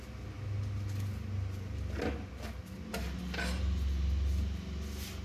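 A steady low rumble with a few light clicks and knocks in the middle, as parathas are handled and laid into an insulated casserole.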